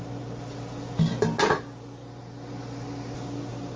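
An aluminium dome pan lid clanks against metal three times in quick succession about one and a half seconds in, over a steady low hum.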